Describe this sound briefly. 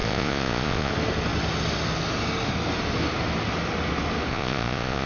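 Tracked excavator's diesel engine running steadily as it works.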